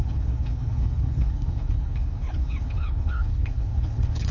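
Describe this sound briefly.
Steady low road rumble inside a moving car.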